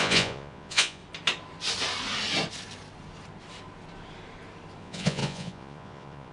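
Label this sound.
water hose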